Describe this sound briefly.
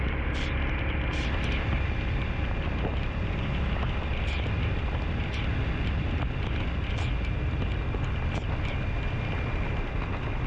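Motorcycle riding in the rain: steady wind noise buffeting the microphone over the running engine, with scattered sharp taps of raindrops striking the camera.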